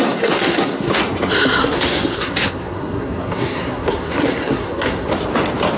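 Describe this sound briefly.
Footsteps on concrete paving.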